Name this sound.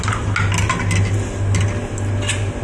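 spoon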